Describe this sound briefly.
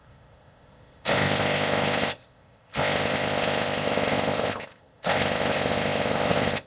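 Ingersoll Rand Titanium air impact wrench hammering the axle nut tight on a new front wheel hub bearing, in repeated bursts.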